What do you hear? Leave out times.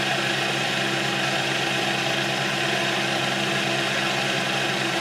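Small homemade electric motor, a steel disc rotor between two coil electromagnets fed from a 6 V transformer, running steadily with a hum and a strong hiss.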